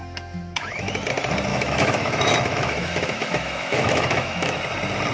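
Electric hand mixer switched on about half a second in, its motor whining up to speed and then whirring steadily as the twin beaters whip thick dalgona coffee foam.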